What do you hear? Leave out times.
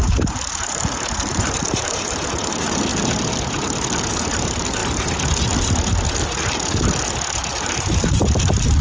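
Bicycle being ridden: steady tyre and riding noise with wind hiss, broken by several short thumps from bumps.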